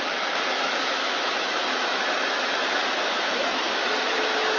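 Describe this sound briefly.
Gantry car wash dryer blowers running.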